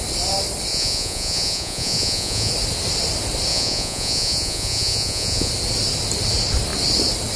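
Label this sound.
cricket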